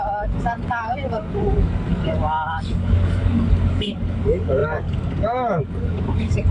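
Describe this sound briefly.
Truck engine running, heard from inside the cab as a steady low rumble while the truck crawls along a rough dirt track.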